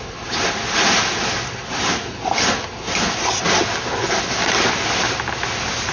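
Rustling of a very full ball gown's skirt, with its tulle, lining and petticoat over a hoopskirt, as it is moved and smoothed by hand: several soft swishes with a few light ticks.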